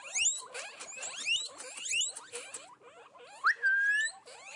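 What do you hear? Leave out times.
Guinea pigs wheeking: repeated short squeals that sweep sharply upward, some ending in a held whistle, coming in clusters.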